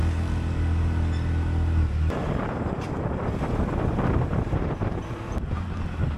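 Tuk-tuk's small engine running steadily on the move, heard from inside the open cab. About two seconds in, a louder rushing noise of wind and road comes in and covers the engine.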